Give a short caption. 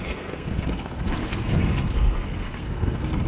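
Mountain bike riding down a loose, stony dirt trail: tyres crunching over gravel and rocks, with frequent rattles and knocks from the bike over bumps and a steady wind rumble on the microphone.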